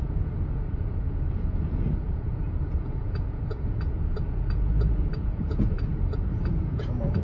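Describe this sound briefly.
Steady low rumble of a vehicle's engine and tyres heard from inside the cab as it creeps along in slow traffic.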